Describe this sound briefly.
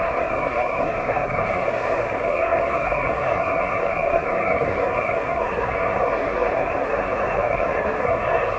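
Steady hiss from the Icom IC-910H receiver in SSB mode on the 432 MHz band, cut off sharply above about 2.7 kHz by the SSB filter. It is the receiver listening for a weak JT65 moonbounce signal, and no clear tone stands out of the noise.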